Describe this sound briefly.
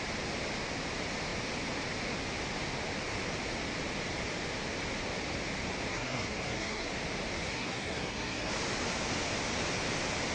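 Heavy water discharging from a hydroelectric dam's spillway and outlet gates into a turbulent stilling basin: a loud, steady rushing of churning white water.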